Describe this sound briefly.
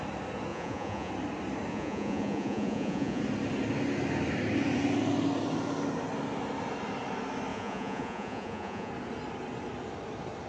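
Road traffic passing close by.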